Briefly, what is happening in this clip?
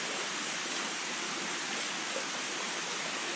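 Steady rush of flowing water.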